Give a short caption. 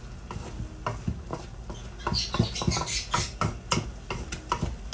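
Wooden spatula stirring chicken, carrot and potato pieces in a frying pan.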